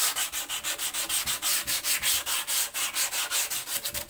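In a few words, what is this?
hand sanding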